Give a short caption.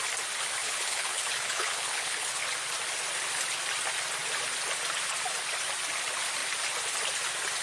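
Steady rush of water flowing along a muddy ditch.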